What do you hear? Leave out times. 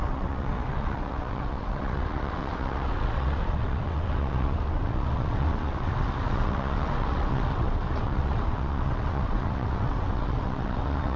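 Car driving through city traffic: steady engine and tyre road rumble.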